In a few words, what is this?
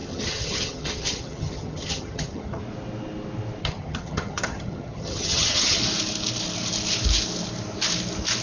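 plastic sheet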